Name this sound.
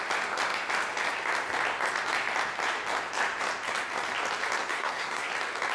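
audience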